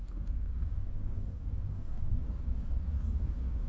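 Low steady rumble with a few faint light clicks in the first second, as a whip finish tool wraps thread around the head of a fly held in a tying vise.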